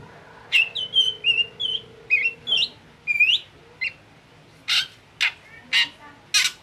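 Caged drongo calling: a quick run of varied whistled notes that slide up and down, then four loud, harsh calls about half a second apart near the end.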